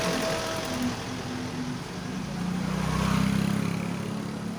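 Street traffic: a small box truck drives past close and pulls away, its engine noise swelling to its loudest about three seconds in and then fading.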